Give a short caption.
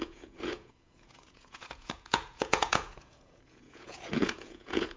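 Close-up bites and chewing of chunks of humidifier freezer frost.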